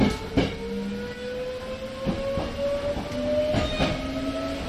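Hankyu electric train heard from the cab, its motor whine rising steadily in pitch as it accelerates. The wheels clack over rail joints in quick pairs, three times.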